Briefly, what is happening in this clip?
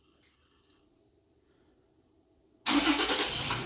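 2014 Toyota Tacoma's 4.0-litre V6 started by a remote starter.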